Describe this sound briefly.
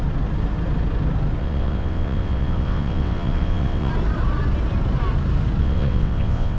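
Busy curbside traffic ambience: a steady low rumble of idling and passing vehicles with people talking in the background.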